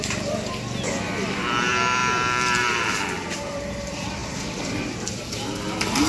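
Cattle mooing: one long, high call about one and a half seconds in, and a lower moo beginning near the end, with a few knocks in between.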